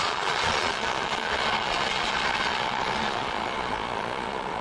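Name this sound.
freight train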